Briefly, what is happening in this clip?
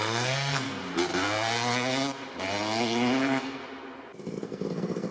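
Honda CR250R single-cylinder two-stroke motocross bike accelerating hard, its revs climbing and dropping over and over.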